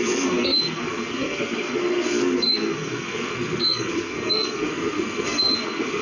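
Induction cooktop's touch control panel beeping as its buttons are pressed to turn the power down: five short, high beeps spaced about a second apart, over a steady low background hum.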